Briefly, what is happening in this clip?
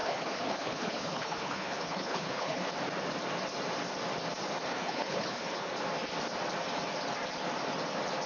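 Airbus A330's jet engines running steadily: an even rushing hiss with a faint steady whine through it.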